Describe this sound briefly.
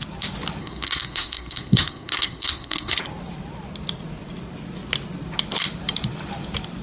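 A lock pick and tension wrench working in the keyway of a cheap stainless steel disc padlock as the pick is pushed and pulled under tension, giving irregular clusters of small metallic clicks and scratches with short pauses between.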